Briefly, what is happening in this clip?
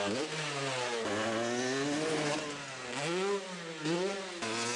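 Yamaha YZ250 two-stroke dirt bike engine revving up and down over and over.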